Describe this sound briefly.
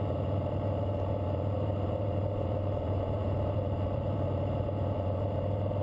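Harley-Davidson Fat Boy Lo's V-twin engine running steadily at a slow parade cruise, heard from the rider's seat.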